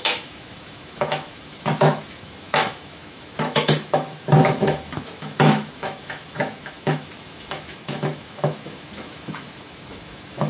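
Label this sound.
crow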